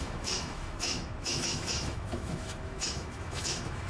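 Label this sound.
typewriter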